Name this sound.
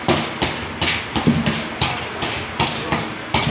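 football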